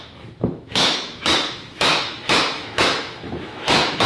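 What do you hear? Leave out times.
A tapping block knocking luxury vinyl planks together at their click-lock joints.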